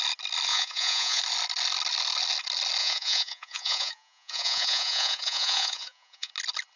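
Hacksaw cutting through a thin sheet-metal plate: a high rasping in back-and-forth strokes. It pauses briefly about three and a half seconds in and stops about five and a half seconds in, leaving a few light clicks.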